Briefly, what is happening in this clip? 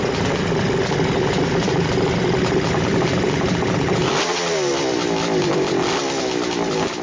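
Kawasaki 750SS Mach III (H2) two-stroke triple running at idle after being started.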